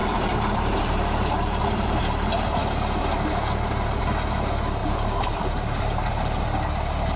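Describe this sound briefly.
Eicher 548 tractor's three-cylinder diesel engine running steadily under load while it drives a rotavator, whose blades churn through dry soil.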